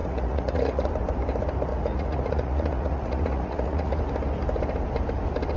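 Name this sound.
background noise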